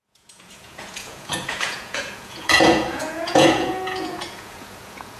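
Hard plastic clicks and clatter of a LEGO brick yoyo being handled on a wooden table, with two louder knocks about three seconds in, each followed by a brief ringing tone.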